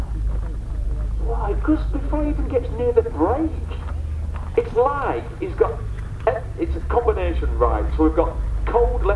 Silverstone Circuit, Towcester, UK - british motorcycle grand prix 2021 ... moto grand prix ...
moto grand prix free practice one ... maggotts ... olympus ls 14 integral mics ...